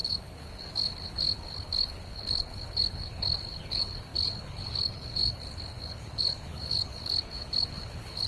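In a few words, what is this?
cricket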